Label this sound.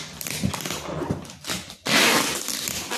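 packing tape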